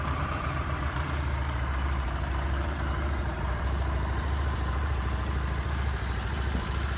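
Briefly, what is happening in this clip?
Harley-Davidson Street 750's liquid-cooled V-twin being started.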